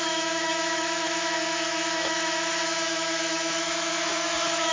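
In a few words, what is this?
drone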